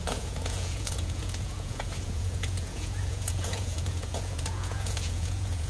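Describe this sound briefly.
Wood fire in a clay stove crackling and popping under whole catfish sizzling on a wire grill, with many scattered sharp pops over a steady low hum.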